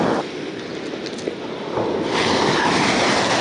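Sea waves washing onto the beach, one wave surging in about two seconds in and slowly fading.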